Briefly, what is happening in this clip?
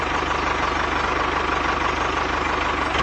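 Tractor engine running steadily with an even low throb.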